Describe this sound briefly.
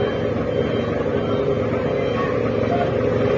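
Fire truck engine running steadily, a continuous even hum, while a hose fed from the truck is in use.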